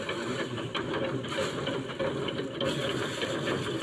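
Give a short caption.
Foot-pedal rice drum thresher whirring and rattling continuously as bundles of rice stalks are pressed against its spinning toothed drum, the clatter swelling each time a fresh bundle is fed in.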